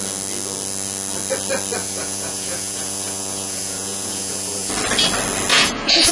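Electric tattoo machine buzzing steadily as its needle inks a dog's ear. The buzz stops about four and a half seconds in, and near the end a loud hiss sounds for about a second.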